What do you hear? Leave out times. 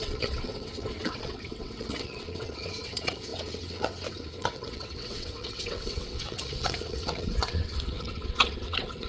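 Dogs licking and chewing raw meat in metal bowls: wet slurping mouth sounds broken by irregular sharp clicks.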